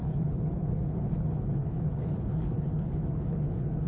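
Steady drone of an Airbus A330-300 airliner cabin in cruise, engine and airflow noise with a strong low hum. A few faint clicks come from items being handled on the tray table.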